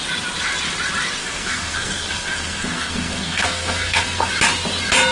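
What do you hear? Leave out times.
Chopped tomatoes and green chillies sizzling steadily in oil in a stainless-steel kadhai, while a spatula stirs and taps against the steel pan. The taps come in clusters, the louder ones ringing briefly, with a stretch of only sizzling in between.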